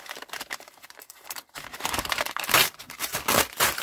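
Brown kraft-paper mailer being torn open by hand, the paper crinkling and ripping in irregular bursts, louder in the second half.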